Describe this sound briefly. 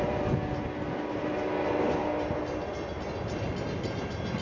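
Amtrak passenger train approaching with a rumble.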